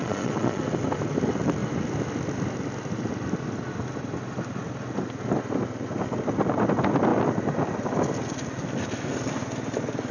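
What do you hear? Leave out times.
Small vehicle engine running as it drives slowly along, its pitch rising and falling with speed, with wind buffeting the microphone in several gusts.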